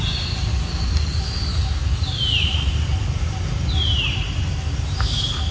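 A baby monkey's high-pitched hungry cries: a string of short squeals, two of them clear falling wails about a second and a half apart, over a steady low rumble.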